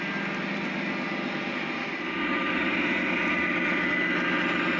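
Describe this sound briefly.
Lionel Legacy O-gauge model train rolling steadily along the track, with a continuous diesel engine hum from the models of Norfolk Southern diesel locomotives.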